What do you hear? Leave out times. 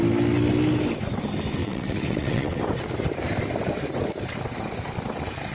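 Small single-cylinder CG-type motorcycle being ridden, its engine pitch climbing in steps as it accelerates through the gears.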